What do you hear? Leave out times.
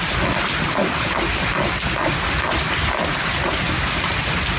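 Steady rain falling on grass, with a puppy scratching and gnawing at a wooden board.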